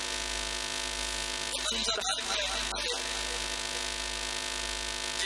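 Steady electrical mains hum from a public-address system, with one sharp click about two seconds in.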